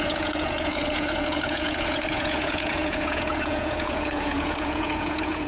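Sonalika tractor's diesel engine running steadily under load as it drives a chain trencher through sandy soil, with a steady hum. Many scattered clicks and clatter come from the trencher's digging chain and the soil it throws.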